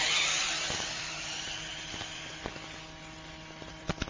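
Arrma Typhon 1/8-scale electric RC buggy running at speed, its motor whine and tyre hiss fading steadily as it pulls away. A few faint clicks come near the end.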